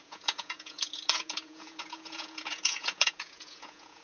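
Plastic doll-size toy kitchen pieces (bowls, trays and the like) clicking and clattering as they are handled and set into their places, in quick irregular taps.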